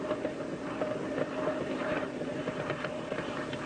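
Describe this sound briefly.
Modified Grumman F8F-2 Bearcat's radial piston engine running with a steady drone and scattered crackling.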